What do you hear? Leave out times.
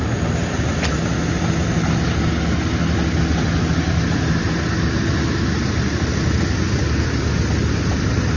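Steady outdoor ambience dominated by a low idling vehicle engine hum.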